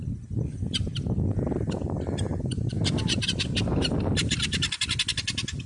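Helmeted guineafowl calling: a harsh, rapid rattling chatter of more than ten notes a second, strongest from about three to five seconds in. A low rumble runs underneath.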